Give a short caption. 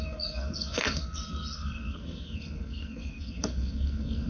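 Small birds chirping on and off in the background over a low steady rumble.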